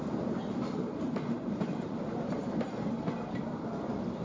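Passenger train coaches rolling past: a steady rumble from the wheels on the rails, with wheel clicks over the rail joints.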